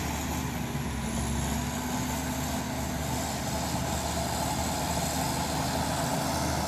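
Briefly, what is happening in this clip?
Diesel engine of heavy construction machinery running under load.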